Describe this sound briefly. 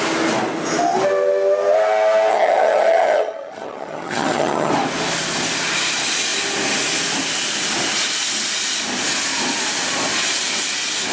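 C36 class steam locomotive 3642 pulling out.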